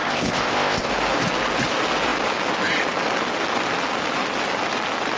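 Heavy rain falling, a steady dense hiss. A few sharp knocks come through it in the first two seconds.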